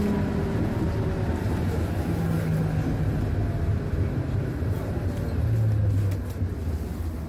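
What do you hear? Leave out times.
A Konstal 105Na tram's DC traction motors and gearing, heard first from on board, where the gear whine falls in pitch as the tram slows. After a sudden cut there is a series of short beeps.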